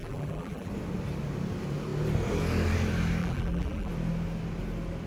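A motor vehicle drives past close by: its engine drone builds, is loudest about two and a half seconds in, then fades.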